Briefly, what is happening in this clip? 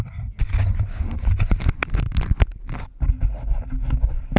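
Handling noise from a helmet-mounted GoPro as a boy climbs a tree on a rope.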